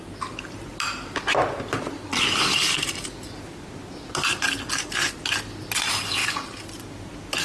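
Crushed ice being spooned and tipped from a ceramic bowl into a glass: sharp clinks of a metal spoon against the bowl and glass, and ice chunks clattering in, with a rustling scoop about two seconds in.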